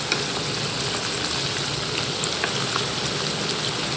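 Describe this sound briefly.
Whiteleg shrimp frying in hot cooking oil with garlic: a steady sizzle with scattered small pops and crackles.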